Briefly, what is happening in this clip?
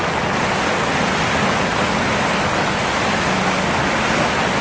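Steady, even rushing noise at a constant level with no distinct events, with a faint low hum under it.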